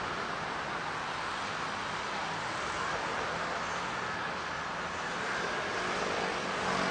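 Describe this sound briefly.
Road traffic on a busy multi-lane city street: cars and motor scooters driving past close by, one after another, over a steady wash of road noise, with the hum of passing engines swelling and fading several times.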